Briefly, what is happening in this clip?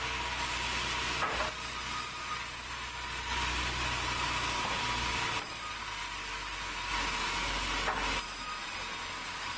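Band saw mill resawing soft red durian wood into boards. The blade noise swells each time a board is fed through and eases between passes, over the saw's steady motor hum.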